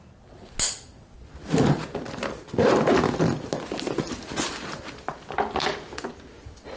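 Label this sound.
backpack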